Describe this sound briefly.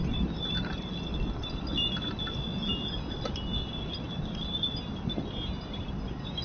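Many small Japanese iron wind bells ringing together in a light breeze: a continuous high tinkling sprinkled with single strikes.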